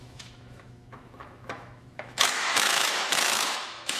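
Socket wrench on a motorcycle's 22 mm front axle nut: a few light clicks, then, about two and a half seconds in, about two seconds of fast, loud ratcheting as the loosened nut is spun off the axle.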